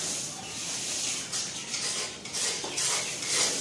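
Paint roller being rolled over a painted wall in repeated strokes, a soft hissing swish that swells and fades with each pass.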